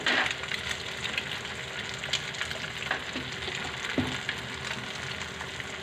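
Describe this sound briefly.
An egg frying in oil on a flat pan.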